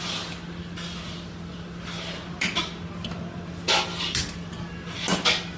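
Hot fat sizzling softly in a black iron kadai, with a few sharp crackling pops, about four, in the second half.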